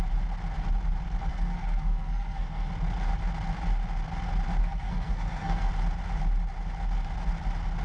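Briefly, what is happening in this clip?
2013 Toyota FJ Cruiser driving on a snow-covered road, heard from a camera mounted outside on its body: a steady deep rumble of wind and road noise over the engine, with a constant hum.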